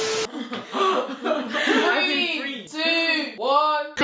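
A short burst of hiss, then a person's wordless, laughing voice in drawn-out sounds that swoop up and down in pitch.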